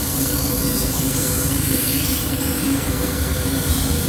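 Steady low mechanical rumble of a running vehicle, with a constant hum and a hiss over it.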